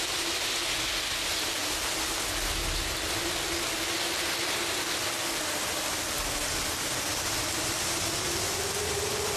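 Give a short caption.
Heavy rain pouring and strong wind gusting through coconut palms in a tropical storm, a steady loud rush with a low rumble from the gusts.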